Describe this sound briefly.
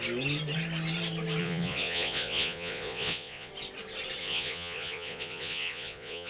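Pet budgerigars chattering and warbling close up: a continuous stream of scratchy chirps and squawks.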